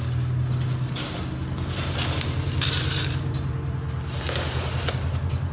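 A low steady motor hum with a few faint clicks.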